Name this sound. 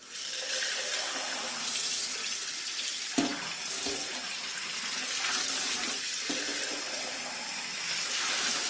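kitchen tap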